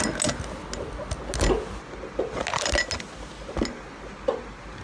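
Handling noise: a few scattered light knocks and clicks as things are moved about close to the microphone. The two strongest come about one and a half and two and a half seconds in.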